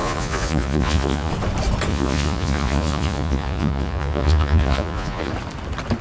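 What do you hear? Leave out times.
Ambience aboard a sailboat at sea: irregular light clicks and patter over a low rumble.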